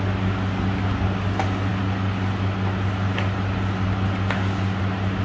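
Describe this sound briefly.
Steady low mechanical hum over a constant hiss, with a few faint, sharp clicks scattered through.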